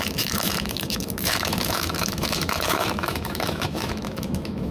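A foil trading-card pack wrapper (2021 Topps Finest) crinkling and crackling as it is torn open and pulled off the cards, for about three seconds, then dying away.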